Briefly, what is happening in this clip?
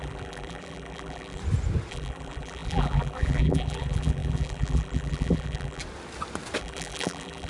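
A horse's hooves thudding irregularly as it walks on a dirt-and-gravel arena.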